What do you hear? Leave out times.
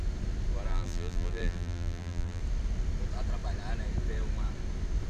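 Loud, steady low rumble of a coach's engine and road noise heard inside the cabin, with a man's voice talking faintly under it at intervals.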